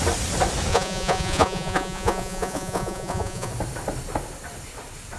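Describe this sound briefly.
Steam-hauled train of passenger coaches running past and away: a steady rumble of wheels with repeated clacks over rail joints and a hiss of steam.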